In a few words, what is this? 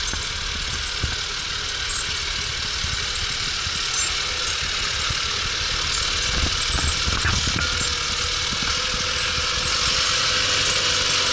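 tractor engine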